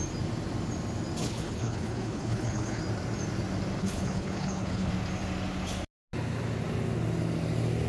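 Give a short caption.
Diesel engine of a large coach bus running steadily through a bend, a low even drone with a few brief hisses.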